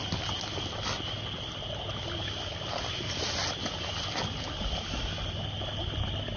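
Small woodland stream trickling through a culvert pipe, with a steady high-pitched chorus of frogs behind it and a few brief clicks.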